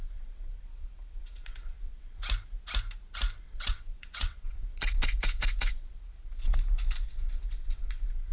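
Airsoft rifle firing: five single shots about two a second, then a quick string of six shots.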